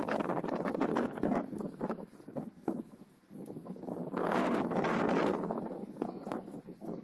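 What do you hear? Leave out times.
Wind buffeting the microphone in long, loud gusts.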